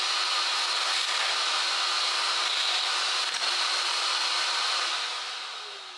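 Shop vacuum running with a high whine, sucking loosened rust scale out of a piston pump's housing ports through its hose. Near the end it is switched off and winds down.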